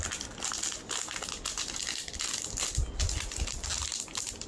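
Foil trading-card booster pack wrapper crinkling and crackling as hands grip, twist and pull at it to tear it open.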